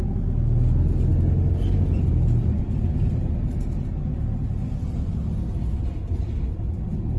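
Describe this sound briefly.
Bus engine and road rumble heard from inside the passenger cabin.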